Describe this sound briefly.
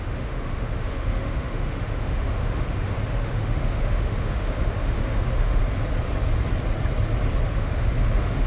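Strong storm wind blowing: a steady, loud rushing noise with a deep rumble underneath.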